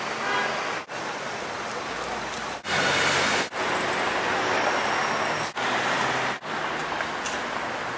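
Steady city street traffic noise, louder about two and a half seconds in as a large vehicle passes close by. The sound is cut by several brief silent gaps.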